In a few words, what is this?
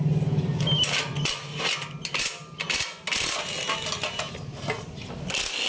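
impact wrench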